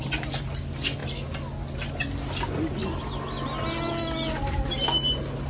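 Farmyard poultry, guinea fowl among them, calling in short clicks and chirps, with a longer pitched call about four seconds in. A steady low hum runs underneath.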